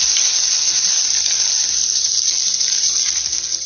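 Ground onion-and-garlic paste sizzling as it hits hot oil tempered with mustard and cumin seeds in a steel kadai: a steady high hiss that eases slightly near the end.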